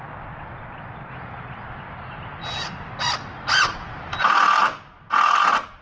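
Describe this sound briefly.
Cordless drill driving a screw into a wooden board: three short blips of the trigger.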